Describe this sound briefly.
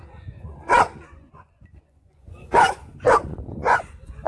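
Large dog barking.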